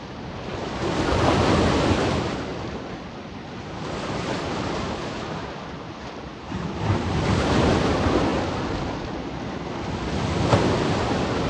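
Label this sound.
sea waves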